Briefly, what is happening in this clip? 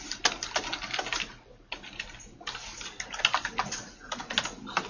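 Typing on a computer keyboard.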